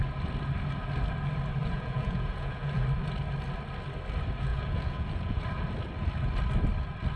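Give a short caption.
Wind buffeting the microphone of a camera on a moving bicycle, a loud fluctuating rumble, with a steady hum under it.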